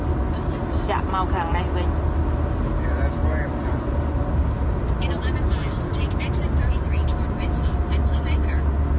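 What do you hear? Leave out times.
Steady road and engine noise heard inside a car's cabin at highway speed.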